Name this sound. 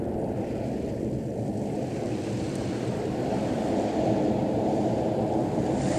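jet engine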